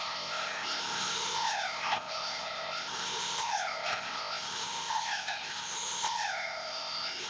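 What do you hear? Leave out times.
DeWalt router with a bearing-guided dovetail bit cutting a dovetail mortise into the timber.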